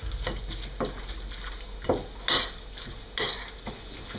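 Raw minced meat and soaked vegetable flakes being mixed by hand in a ceramic bowl: soft, irregular wet squelches, with two sharp clicks against the bowl a little past halfway and about a second later.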